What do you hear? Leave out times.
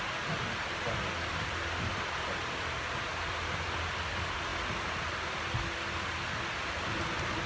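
Steady hiss of a running electric fan in the room, which is loud enough to drown out the microphone.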